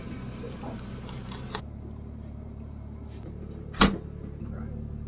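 A steady low hum, with one sharp knock about four seconds in.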